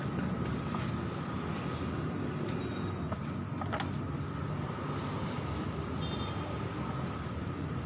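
Steady road traffic noise of passing vehicles, with two sharp knocks, about one and four seconds in.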